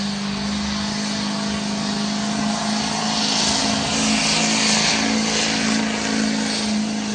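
Diesel pickup truck pulling a weight-transfer sled under full load, its engine held at a steady high drone. A hissing rush swells over it through the middle of the pull.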